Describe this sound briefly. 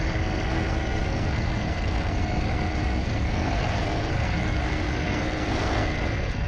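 S5000 open-wheeler's 5.0-litre Ford V8 at racing speed, heard on board. The engine note rises and falls several times as the car accelerates, upshifts and brakes for corners.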